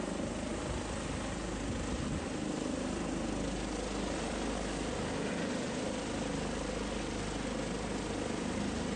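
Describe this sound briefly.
Airbus H145 rescue helicopter running at full power, a steady dense rotor and twin-turbine noise.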